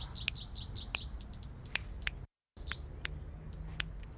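Finger snaps heard through a Boya BY-XM6 S2 wireless clip-on microphone: sharp clicks about every half second to a second, with a bird chirping rapidly through the first second. The sound cuts out completely for a moment about halfway through, a wireless dropout near the limit of the transmitter's range at about 50 metres.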